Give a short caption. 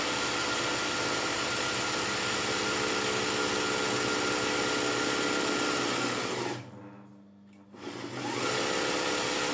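Electric sewing machine running steadily while stitching dense satin-stitch embroidery.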